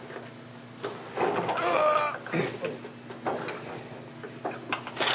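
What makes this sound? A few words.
power tool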